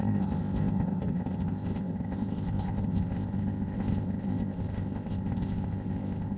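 A vehicle engine running steadily at cruising speed with a constant low drone, mixed with wind rushing over the microphone.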